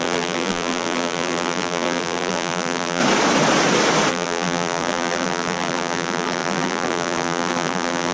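Steady rushing of a small rocky stream flowing over stones and riffles.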